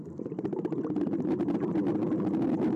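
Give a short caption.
Scuba diver's exhaled bubbles rushing from the regulator, heard through the underwater camera. The bubbles come in several long loud bursts separated by shorter quiet pauses while the diver breathes in.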